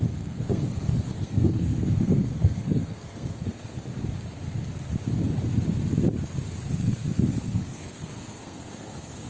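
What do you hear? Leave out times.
Wind buffeting the phone microphone in gusts, over a steady hiss of monsoon rain.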